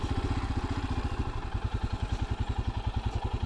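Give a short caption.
Royal Enfield Himalayan's 411 cc single-cylinder engine running steadily while the bike is ridden at low speed, with an even low pulse from each firing stroke.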